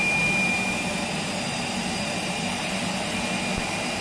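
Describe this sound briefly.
Indusbello endodontic aspirator running, a steady suction hum with a thin high whistle over it. A few short hissing bursts break through, the first as the tip draws liquid from the cup.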